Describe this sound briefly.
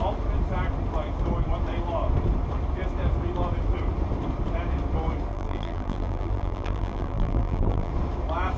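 A man's voice speaking at a distance, hard to make out under a steady low rumble from wind and the ship's machinery on an open deck at sea.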